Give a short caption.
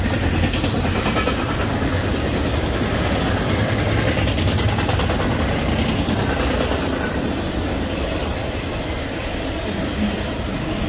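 Double-stack intermodal container cars rolling past at speed: a steady low rumble of steel wheels on the rails.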